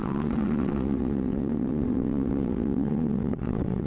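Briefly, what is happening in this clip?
Racing go-kart's engine heard on board at full race pace, its pitch rising under acceleration and dropping back several times through the corners.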